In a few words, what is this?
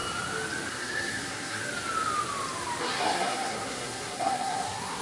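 siren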